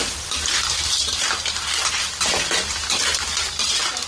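Cockle shells clattering and scraping against an aluminium wok and each other as they are stirred with a metal utensil, with a frying sizzle underneath. The stirring strokes come thick and irregular, easing off near the end.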